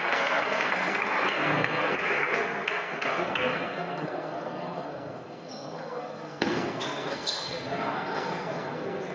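Celluloid-style table tennis ball clicking off paddles and the table in a short rally, a few sharp ticks in the second half. Under it is the echoing chatter of a busy hall.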